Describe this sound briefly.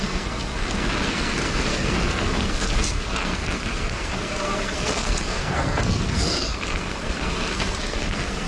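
Mountain bike riding fast down a wet dirt-and-gravel trail: a steady rush of wind on the microphone and tyres rolling over gravel, with scattered knocks and rattles from the bike.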